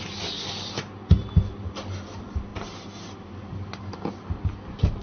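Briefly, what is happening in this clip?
Cardboard and paper packaging being handled and unpacked by hand: scattered rustles, scrapes, taps and a few louder knocks as a phone's retail box is taken out of its mailer and opened.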